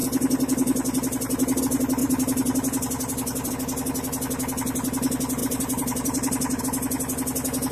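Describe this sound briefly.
A motorboat's engine running steadily, a constant low hum that swells slightly in loudness now and then.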